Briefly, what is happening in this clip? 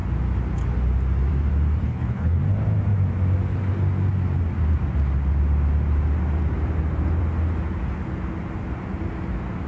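Outdoor city background noise: a steady low rumble with a faint hum.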